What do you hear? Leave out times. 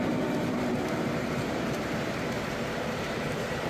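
Three-rail O-gauge model trains running on the layout: a steady rolling rumble with a low hum.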